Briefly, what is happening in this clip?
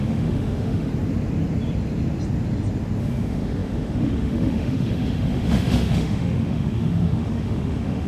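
Steady outdoor background rumble of distant city traffic.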